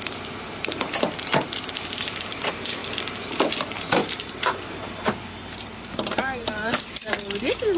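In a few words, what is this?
bird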